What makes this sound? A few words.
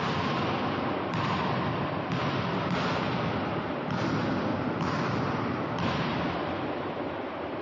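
basketball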